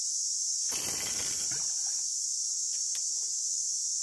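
Steady, dense, high-pitched insect chorus of a tropical forest, with a short noisy burst about a second in.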